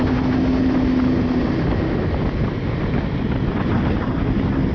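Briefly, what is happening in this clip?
Off-road motorcycle engine running at trail-riding speed.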